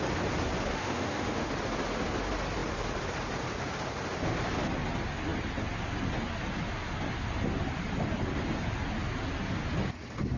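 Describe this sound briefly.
Floodwater rushing and churning in waves.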